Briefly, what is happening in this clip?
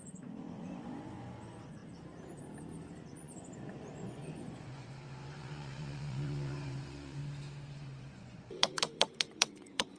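Vintage Plumb Boy Scout hatchet chopping a small block of wood on a stump.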